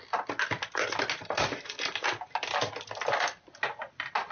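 Cardboard and clear plastic toy packaging being handled and pulled open, with irregular crinkling, rustling and small clicks.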